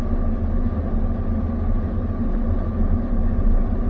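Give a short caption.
Car driving at road speed, heard from inside the cabin: a steady low rumble of engine and tyres on the road with a faint steady hum.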